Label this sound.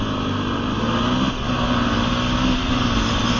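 ATV engine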